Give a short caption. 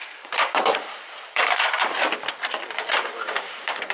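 Handling noises as pike are moved and measured on an upturned boat hull: irregular rustling scrapes and light knocks.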